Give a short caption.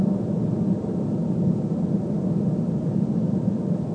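Airliner cabin noise in cruise flight: a steady deep drone of jet engines and airflow over the fuselage, with a thin steady hum running through it.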